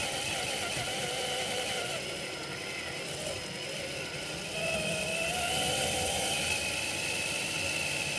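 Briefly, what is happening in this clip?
Traxxas TRX-4 RC crawler's electric motor and gearbox whining, the pitch rising and falling with the throttle.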